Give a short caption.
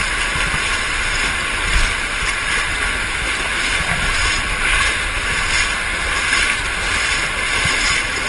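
Shallow river water running over cobbles, faint and muffled as heard through a camera's waterproof housing, with a couple of brief knocks.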